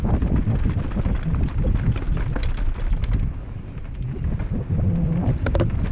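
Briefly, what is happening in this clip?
Mountain bike descending a dirt forest trail at speed: a steady rumble of wind buffeting the camera's microphone and tyres on dirt, with irregular rattles and knocks from the bike over bumps.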